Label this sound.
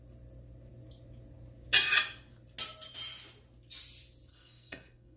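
cutlery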